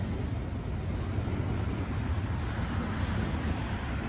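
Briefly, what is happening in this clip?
Steady roar of highway traffic.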